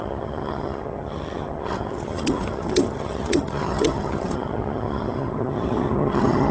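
Jump rope striking the ground, four sharp clicks about half a second apart, over a low steady background hiss; near the end a rising swell builds steadily louder.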